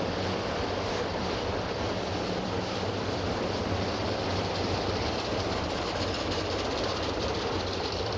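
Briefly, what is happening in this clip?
A train moving through the station.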